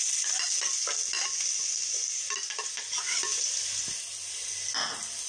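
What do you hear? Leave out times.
Julienned ginger sizzling in hot cooking oil in an aluminium pot.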